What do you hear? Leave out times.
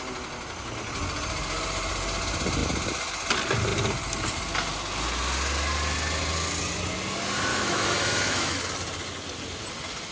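Side-loading garbage truck on an Iveco Acco chassis: its diesel engine runs throughout while the lifting arm tips and sets down a wheelie bin with a few sharp clunks.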